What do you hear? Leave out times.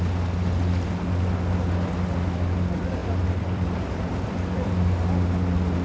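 Boat engine idling with a steady low drone, over a hiss of water and wind.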